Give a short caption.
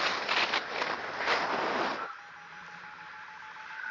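Wind rushing and buffeting on the microphone of a harness-mounted camera on a paraglider climbing on a winch tow.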